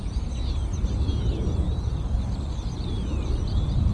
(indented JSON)
{
  "title": "Haidfeld, Vienna City Limits - Haidfeld (schuettelgrat, excerpt)",
  "date": "2004-03-20 17:28:00",
  "description": "Fieldrecording, Dusk, Transition",
  "latitude": "48.13",
  "longitude": "16.34",
  "altitude": "196",
  "timezone": "Europe/Vienna"
}